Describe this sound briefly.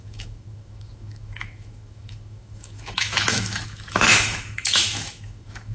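Slime being squished and kneaded by hand as putty slime is worked into store-bought slime. It makes scattered sticky clicks.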